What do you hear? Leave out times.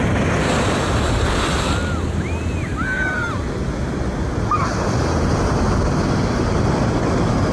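Ocean surf breaking and washing up the beach, a steady rushing that swells and ebbs, with wind buffeting the microphone.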